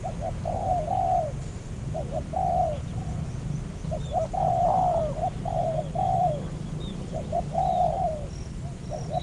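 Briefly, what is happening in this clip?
Dove cooing over and over in short repeated phrases, with small birds chirping faintly in the background.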